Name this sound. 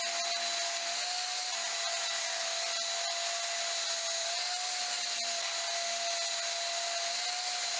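power tool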